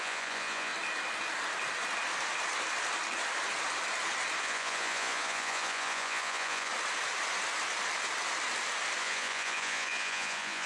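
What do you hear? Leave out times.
Model diesel locomotives running on a tabletop layout: a steady whirring rush of motors and wheels on the track, with a faint high whine that comes and goes.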